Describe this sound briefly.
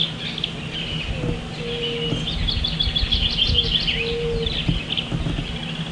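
Wetland bird chorus: many birds chirping and trilling at once.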